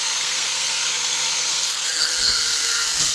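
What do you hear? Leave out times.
Small electric saw with a spinning cutting disc cutting through the roof of a BMW coupe scale model: a continuous grinding noise over a steady motor hum, with a few brief knocks.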